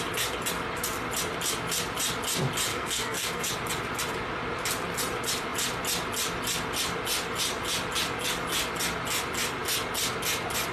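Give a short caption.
Small atomizing spray bottle misting freshly sown broccoli seeds.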